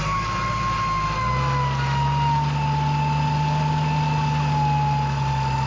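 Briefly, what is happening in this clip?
Jeep Cherokee working through door-deep mud.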